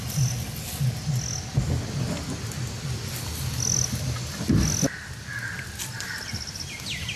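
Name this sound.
food handling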